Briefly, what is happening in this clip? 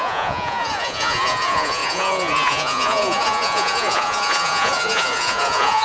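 Spectators at a football game: many voices talking and calling out at once, with no single clear talker.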